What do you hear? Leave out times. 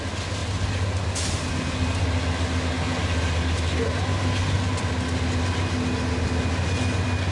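Air horn of a CSX diesel freight locomotive sounding several notes at once.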